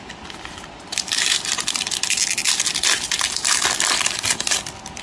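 A foil Panini Donruss Optic trading-card pack being torn open and handled, its wrapper crinkling and crackling for about four seconds, starting about a second in.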